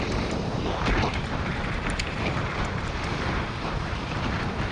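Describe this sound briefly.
Downhill mountain bike ridden fast over rock and gravel: heavy wind noise buffeting the microphone over the tyres rumbling on the trail and the bike rattling, with sharp knocks from impacts now and then.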